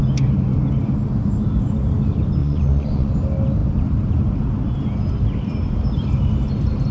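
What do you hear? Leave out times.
Boat motor running at a steady, even hum, pushing a small fishing boat across the water. Faint bird chirps sound over it.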